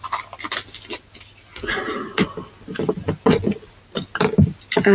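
Scattered light clicks and taps from small objects being handled on a table, with one sharper click about two seconds in. Right at the end a person starts humming a held note.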